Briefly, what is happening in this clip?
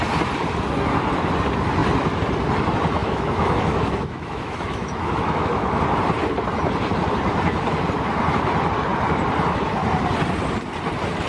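WDP4D diesel locomotive's EMD two-stroke V16 engine running at speed and growing louder as it approaches.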